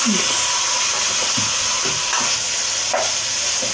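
Chicken pieces and grated tomato with tomato paste sizzling steadily as they sauté in a metal pot, stirred with a spoon that clicks against the pot twice, a little after two and three seconds in.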